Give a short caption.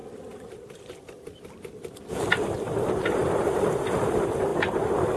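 Wind buffeting the microphone and water rushing past the hull of a sailboat under way in choppy water.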